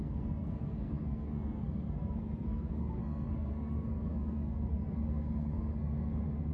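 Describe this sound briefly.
Steady running noise of an electric commuter train heard from inside the carriage.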